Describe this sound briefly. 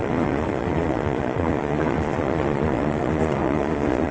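Steady running noise of an X73500 diesel railcar under way, heard from inside the passenger cabin: wheels rolling on the rails, with a few light clicks from the track.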